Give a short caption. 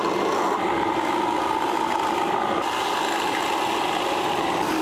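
Benchtop drill press spinning up and running steadily while its bit bores out the waste in a wooden tray's pockets.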